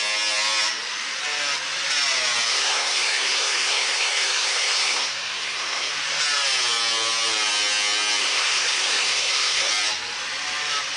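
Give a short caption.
Angle grinder polishing stainless steel railing tube with a pad of cement-sack paper, running loud with a steady hiss of rubbing. Its whine sags in pitch while it is pressed in and rises again each time it is eased off, several times over.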